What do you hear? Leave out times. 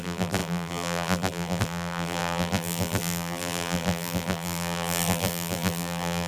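JR Freight M250 Super Rail Cargo container train passing close by: a steady rumble of wheels on rail.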